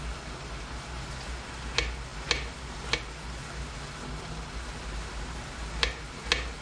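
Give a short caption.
Small kitchen knife slicing button mushrooms on a wooden cutting board: about nine sharp taps of the blade on the board, several in quick pairs. Under them runs the steady sizzle of onions frying in a pan.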